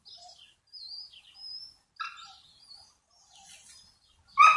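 Small birds chirping in short, high calls, with a louder call about two seconds in and a sharper, louder one near the end.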